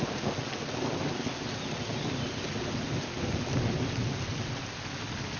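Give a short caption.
Steady rain.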